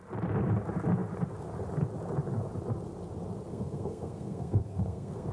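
Low rolling thunder rumble of a storm, fading in from silence at the start and swelling louder just before the end.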